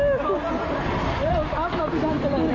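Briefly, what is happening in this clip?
Riders on a moving amusement-park ride shouting and laughing.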